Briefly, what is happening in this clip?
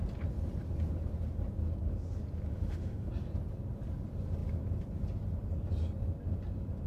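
Boat engine running, a steady low drone heard on board.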